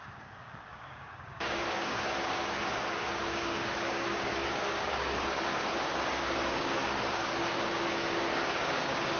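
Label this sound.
electric motor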